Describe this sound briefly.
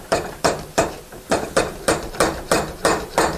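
Claw hammer tapping wooden wedges up into the slot at the handrail-to-newel-post joint, knocking it up to close the joint. One blow.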